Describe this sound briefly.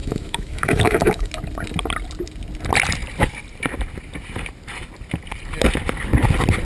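Water sloshing and splashing against a kayak, with irregular knocks and clatter from handling gear in the boat.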